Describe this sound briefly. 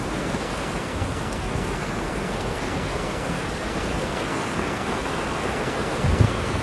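Heavy rain falling steadily.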